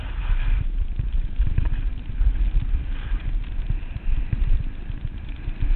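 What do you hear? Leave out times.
Wind buffeting the microphone of a camera carried by a skier on the way downhill: a steady low rumble full of small thumps.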